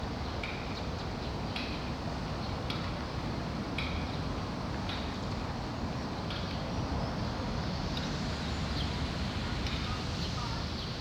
Soundscapes > Urban
050 DMBPARK AMBIENT BIRDS TRAFFIC PEOPLE FARAWAY-FOUNTAIN
birds, park, ambient, traffic, fountain, people